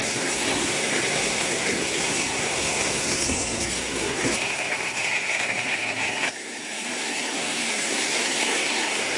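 Crushed granite gravel pouring out of a dump truck's open tailgate onto a dirt road as the truck creeps forward: a dense, steady rattling hiss of stones over the truck's engine. The low engine rumble drops away abruptly about two-thirds of the way through.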